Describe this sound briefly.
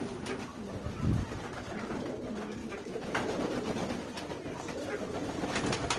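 A flock of domestic pigeons cooing continuously, their low calls overlapping, with frequent short clicks scattered throughout.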